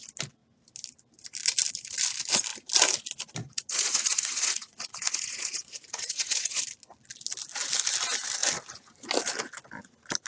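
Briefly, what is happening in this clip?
Trading card packs being torn open by hand.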